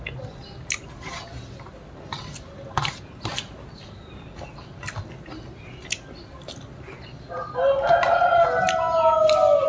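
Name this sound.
rooster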